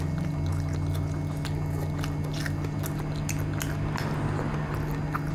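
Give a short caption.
Mukbang eating sounds close to the microphone.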